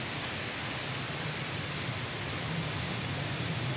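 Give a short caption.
Heavy rain pouring down in a dense, steady hiss, with a low rumble underneath.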